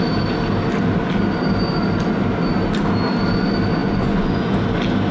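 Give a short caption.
Cutlery clinking lightly on a plate a handful of times over a steady background hum.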